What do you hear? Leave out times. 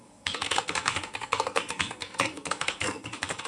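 Fast typing on a mechanical keyboard with Cherry MX Brown switches.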